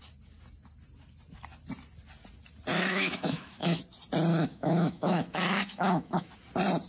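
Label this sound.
dog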